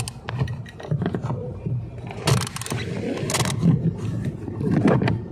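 Hands working plastic parts and wiring under a dashboard while fitting a blower motor speed control module: irregular clicks, scrapes and rustling. There are two short hissing rubs near the middle and a louder thump about four and a half seconds in.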